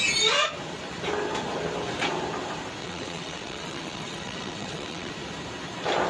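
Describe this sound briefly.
Drilling rig floor machinery running steadily while drill pipe is handled.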